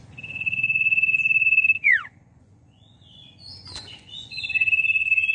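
Common iora's long, even whistle, held about a second and a half and ending in a sharp falling drop, given twice. Between the two whistles come a few short, higher chirps and a brief flutter of wings about three and a half seconds in.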